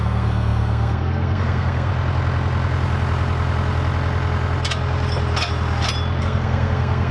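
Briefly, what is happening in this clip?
Case 580K backhoe's diesel engine running steadily while its hydraulic arm lifts and swings a log held in log tongs.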